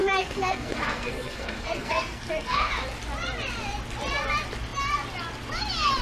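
Several young children's voices chattering and calling out over one another while playing, with a steady low hum underneath.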